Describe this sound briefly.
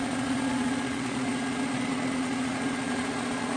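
Corded electric power tool running continuously, a steady motor whine over dense mechanical noise.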